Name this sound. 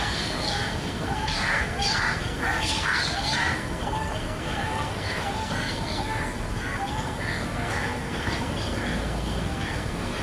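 crow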